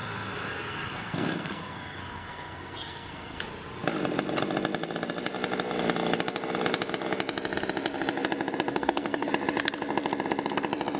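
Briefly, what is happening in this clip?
A chainsaw engine running steadily high up a coconut palm trunk.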